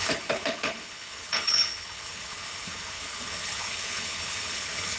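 Onions and peppers sizzling steadily in a skillet as they are stirred, with a handful of sharp clicks and clinks of a utensil against the pan in the first two seconds, one of them ringing briefly.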